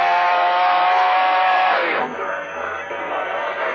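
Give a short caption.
CB radio skip reception on channel 28.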